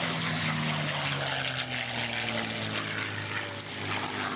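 Supermarine Spitfire's Rolls-Royce Merlin V12 running on the ground as it warms up, the propeller turning. A steady engine drone with a pitch that falls over the first second or two, then holds level.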